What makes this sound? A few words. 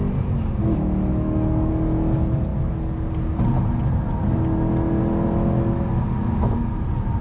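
car engine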